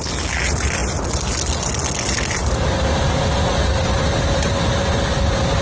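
Pressure cooker venting steam in a loud hiss that cuts off about three seconds in, leaving a faint steady tone.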